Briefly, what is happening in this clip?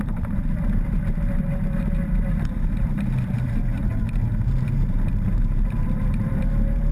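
Off-road vehicle's engine running under way on a dirt trail, its pitch rising and falling several times as it speeds up and eases off, over steady wind and tyre noise.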